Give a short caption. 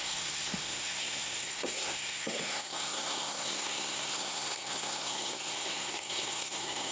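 Food sizzling as it fries in a black iron kadai, with a spatula scraping and knocking against the pan as it is stirred.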